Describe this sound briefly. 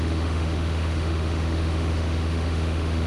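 Light aircraft's piston engine and propeller droning steadily in flight, a deep even hum with a constant hiss of airflow over it.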